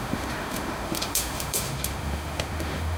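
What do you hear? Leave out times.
Wood fire crackling: scattered sharp pops and cracks of differing loudness, coming irregularly over a low steady hum.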